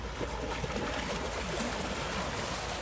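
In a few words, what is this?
motorboat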